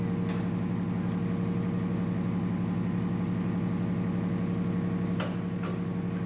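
Steady machine hum like an idling engine, with a few sharp metallic clinks from a steel pry bar levering the engine off its mounts: once about half a second in, twice near the end, and once at the close.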